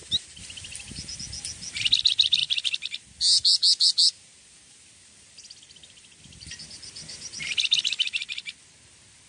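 Young flamboyan (ferruginous babbler) singing. It gives two phrases of rapid, high chirping trills. The first ends in a short run of loud, clear notes about three and a half seconds in, and the second comes near the end.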